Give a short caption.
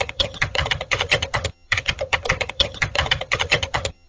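Computer keyboard typing: rapid keystrokes clicking in three runs, broken by two short pauses.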